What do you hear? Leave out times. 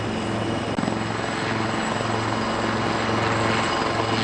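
AgustaWestland AW159 Wildcat helicopters running on the ground with rotors turning: a steady high turbine whine from their twin turboshaft engines over a pulsing low beat of the main rotors.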